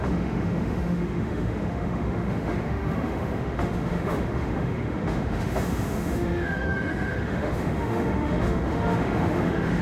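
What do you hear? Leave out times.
NJ Transit Bombardier MultiLevel coaches rolling past as the train pulls out.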